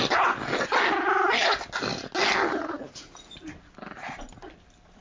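Toy fox terrier growling over its bone while being petted: a run of snarling growls that are loud for the first two and a half seconds, then fade into weaker grumbles.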